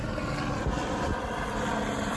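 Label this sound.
helicopter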